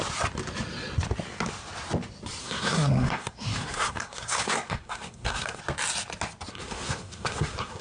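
Stiff brown board-backed paper envelope being handled and pulled open: irregular rustling, scraping and tearing of paper and card. A brief murmured voice comes about two and a half seconds in and again near the end.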